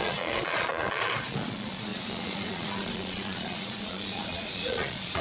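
Hammering, regular strikes about three a second that stop after about a second and a half. A steady machine hum with a low drone then carries on alone.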